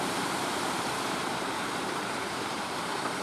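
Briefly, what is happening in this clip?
Steady rushing noise of surf and wind along the shore, even and unbroken with no distinct engine note or rhythm.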